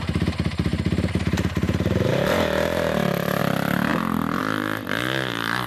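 Dirt bike engine idling with a fast, even beat, then revved hard about two seconds in as it pulls away up a steep hill climb under load. The revs rise and fall several times and the sound fades as the bike climbs away.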